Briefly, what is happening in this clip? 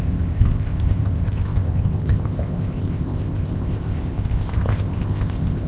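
Small waves of choppy bay water lapping and splashing, with scattered little splashes over a steady low rumble.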